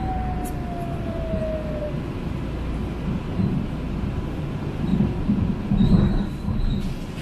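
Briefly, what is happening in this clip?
Inside a Mitsubishi Crystal Mover automated people-mover car in motion: a steady rumble of the running train.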